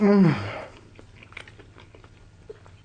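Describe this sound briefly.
Close-up mouth sounds of someone chewing a sausage in a bun with sauerkraut and relish: soft wet clicks and crunches.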